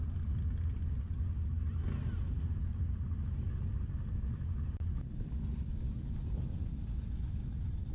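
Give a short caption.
Drag-race car engines running at the strip.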